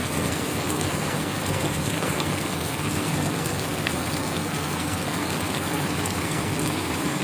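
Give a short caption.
Cherry tomato and caper sauce sizzling steadily in a frying pan around hamour fish fillets.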